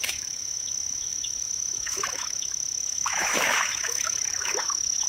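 Shallow pond water sloshing and splashing around a wading angler's legs, loudest about three seconds in, over a steady high-pitched insect trill.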